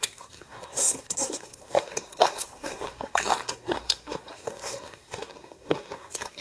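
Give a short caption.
Close-miked eating: wet, irregular chewing with lip smacks and sharp little mouth clicks as a person bites and chews soft, greasy braised pork and pig intestines.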